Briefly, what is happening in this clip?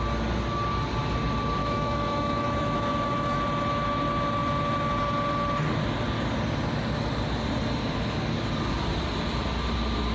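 Steady fan and airflow noise of a MANN+HUMMEL ScandMist 350D oil-mist separator and its extraction ducting running.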